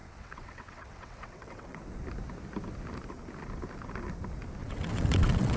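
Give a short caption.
Rain in a night thunderstorm: scattered drops ticking over a soft hiss.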